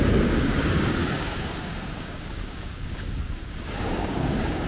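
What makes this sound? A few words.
ocean waves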